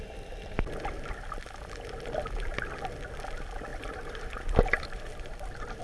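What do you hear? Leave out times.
Muffled underwater sound heard through a camera's waterproof housing: a steady sloshing, gurgling wash of water, broken by a handful of sharp clicks and knocks.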